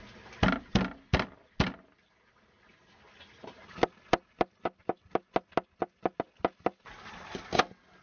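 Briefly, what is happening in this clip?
Fish frying in oil in a wok, sizzling steadily, with occasional knocks of a wooden spatula.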